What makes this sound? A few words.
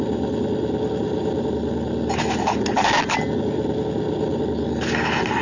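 RC vehicle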